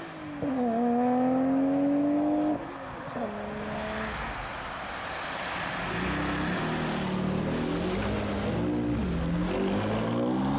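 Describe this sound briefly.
Performance cars accelerating hard away one after another, engines revving up through the gears in repeated rising sweeps. The tyres hiss on the wet road.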